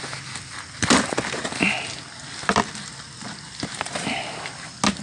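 Light rustling with three sharp cracks, the loudest about a second in, as someone walks through an asparagus bed brushing past the ferns.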